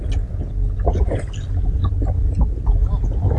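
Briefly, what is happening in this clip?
Sea water slapping against a plastic fishing kayak's hull under a steady low rumble, with scattered small clicks and knocks.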